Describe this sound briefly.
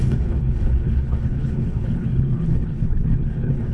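Bombardier M5000 tram running on rails, heard from inside the passenger cabin: a steady low rumble.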